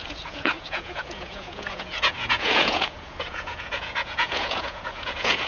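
A black-and-tan shepherd-type dog panting with its tongue out, in quick breaths that are loudest about halfway through.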